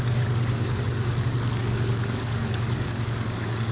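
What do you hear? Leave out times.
Small garden-pond waterfall splashing steadily.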